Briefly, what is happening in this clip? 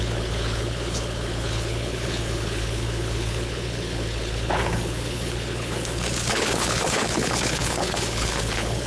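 Radio-controlled Caterpillar model excavator humming steadily as its bucket works through gravel, with stones grinding and scraping.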